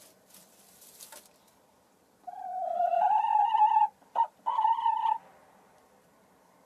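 Light Sussex hen on the nest while laying an egg, giving a long drawn-out call that rises slightly in pitch, broken by a short note, starting about two and a half seconds in. Before it, faint rustling of straw in the nest box.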